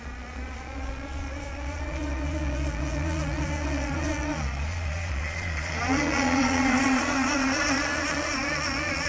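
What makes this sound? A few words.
nitro engine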